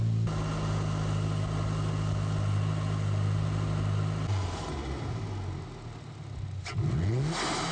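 2022 Subaru WRX's turbocharged 2.4-litre flat-four running through a newly fitted titanium cold-air intake with an open K&N cone filter. It is held at a steady speed for a few seconds, then revved up and down in short blips, with a single sharp click and a loud rush of noise as the revs climb near the end.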